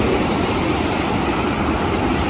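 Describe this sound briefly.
Ocean surf breaking on the shore.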